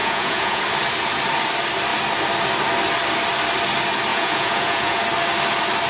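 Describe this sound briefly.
Shop vacuum running steadily with a constant motor hum, its hose sucking fine wood dust off a router's power switch.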